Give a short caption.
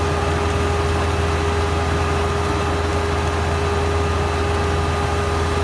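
Massey Ferguson 385's four-cylinder diesel engine running at steady working speed under load, powering a tractor-drawn potato digger, with a constant whine over the engine note.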